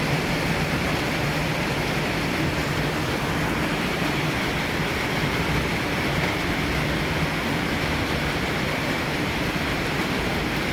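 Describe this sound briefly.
Steady rain falling, an even hiss that neither rises nor falls, with no thunderclap.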